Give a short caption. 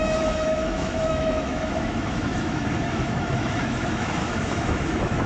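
Diesel locomotive horn of a Pakistan Railways RGE-20 sounding three long steady blasts.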